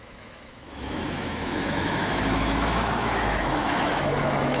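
A motor vehicle's engine running with a steady low hum and road noise, setting in about a second in after a quiet start.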